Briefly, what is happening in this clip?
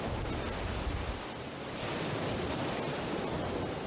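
Small waves washing up a sandy beach.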